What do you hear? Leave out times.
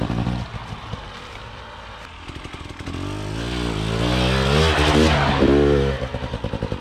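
Hard enduro dirt bike engine revving in repeated throttle surges.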